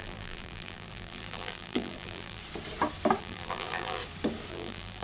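Onion and spice masala sizzling in ghee and oil in a non-stick pan, stirred with several short scraping strokes against the pan.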